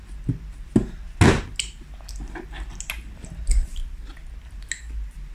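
A toddler chewing pasta with open-mouthed smacking, between scattered clicks and scrapes of a plastic spoon in a plastic bowl. One louder knock comes just under one and a half seconds in.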